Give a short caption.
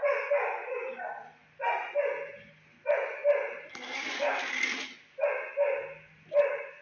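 A dog barking: about a dozen barks in pairs and short runs.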